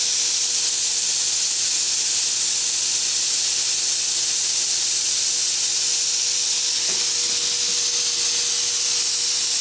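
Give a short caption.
Steady, loud hiss of steam venting from a two-group La Cimbali espresso machine that has been opened up to steam during warm-up, heating the machine before use.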